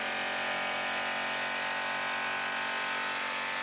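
DeWalt variable-speed polisher running steadily with a yellow airway cutting buff pressed against a metal wheel, a steady whine of several tones with the hiss of the buff on the metal.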